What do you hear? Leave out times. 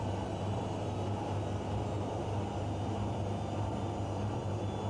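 Two front-loading washing machines running side by side, with the Miele W5748 winding down from its 1600 rpm final spin.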